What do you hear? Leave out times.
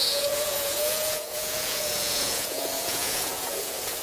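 Jigsaw cutting notches in plywood.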